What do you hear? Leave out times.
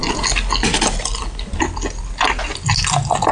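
Close-miked mouth sounds of slurping and chewing saucy spicy instant noodles: dense wet smacks and squelches. It drops out to silence a few times briefly.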